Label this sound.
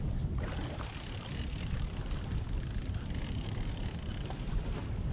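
wind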